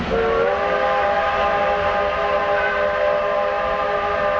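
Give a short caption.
Steam locomotive whistle blowing.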